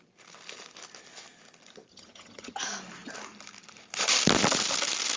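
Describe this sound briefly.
Plastic bag of small yellow BBs crinkling in the hands.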